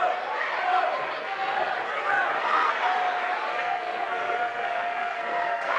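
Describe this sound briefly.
Crowd chatter in a gym.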